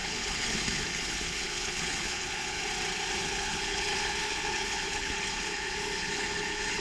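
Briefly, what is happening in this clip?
Go-kart engine heard from on board during a race.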